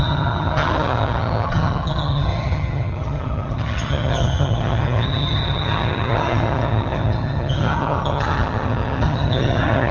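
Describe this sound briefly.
Indoor volleyball play in a sports hall: the ball being struck and dropping onto the court, sneakers squeaking briefly and often on the floor, and players calling out, with the echo of a large hall.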